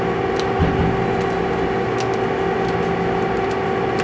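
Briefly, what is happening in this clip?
Steady room hum and hiss, with two held tones, as from ventilation or a projector fan.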